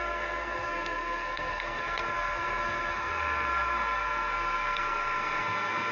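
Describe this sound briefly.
Small DC fan and liquid-cooling pump of a homemade Peltier air cooler running with a steady, high whine.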